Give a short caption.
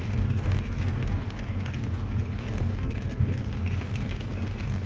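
Rain falling on a car's windshield and body, heard from inside the cabin over a steady low rumble of tyres on the wet road.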